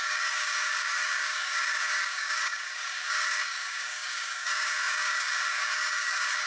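Homemade disc sander running with a small wooden piece pressed against its spinning sanding disc: a steady motor whine under a loud hissing grind of abrasive on wood, swelling and easing several times as the piece is worked against the disc.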